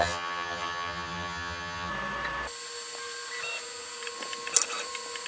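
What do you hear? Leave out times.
Creality Ender 5 Pro 3D printer printing its first lines: a steady fan hum with the stepper motors whirring and chirping in short moves as the print head travels.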